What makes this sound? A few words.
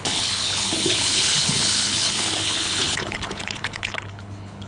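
water tap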